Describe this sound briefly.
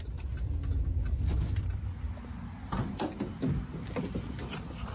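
Low, steady rumble of a car heard from inside the cabin.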